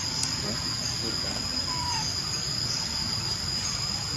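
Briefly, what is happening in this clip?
Insects shrilling in a steady, unbroken high drone, with a few brief chirps heard now and then.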